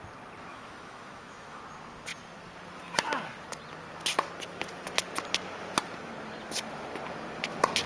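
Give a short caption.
A tennis ball bounced on a hard court before a serve.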